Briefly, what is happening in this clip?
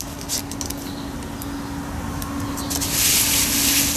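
Paper pages of an instruction manual being handled and turned: scattered crackles and rustles.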